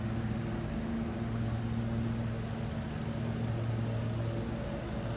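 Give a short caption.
An airplane passing low overhead.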